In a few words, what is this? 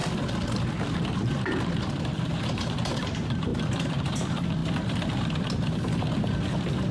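room noise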